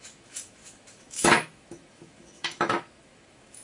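Small metal parts of a knife-sharpener clamp and a hex driver being handled, with light clicks, one louder clatter about one and a half seconds in, and a few more knocks near the end.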